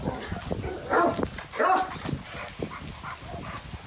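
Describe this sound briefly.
Dog barking.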